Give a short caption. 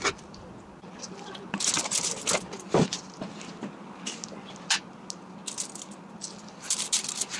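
Intermittent crinkling of aluminium foil and light knocks and rustles as sushi pieces are handled and set down in a foil-lined box, in irregular short bursts with a few sharp clicks.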